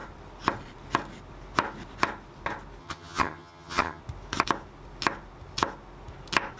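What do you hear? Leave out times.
Chef's knife slicing garlic and green onions on a wooden cutting board.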